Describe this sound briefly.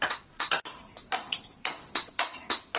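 Small hatchet chopping chips off a wooden axe-handle blank.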